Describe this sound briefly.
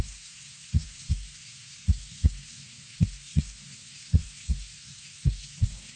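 Steady rain with thunder.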